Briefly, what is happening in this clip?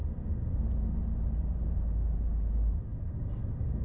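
Truck on the move, a steady low engine and road rumble.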